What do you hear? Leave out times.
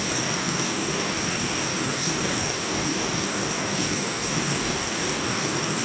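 Shallow stream water rushing and splashing over rocks in small rapids, a steady, unbroken rush. A thin steady high-pitched drone sits above it.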